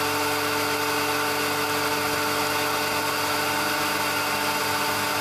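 Vacuum pump running steadily, pulling down a vacuum-press bag to glue veneer onto a plywood door panel: an even whir and hiss.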